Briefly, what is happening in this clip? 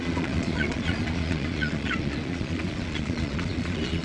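Young chickens and chicks calling in many short, high peeps and clucks as they feed, over a steady low rumble.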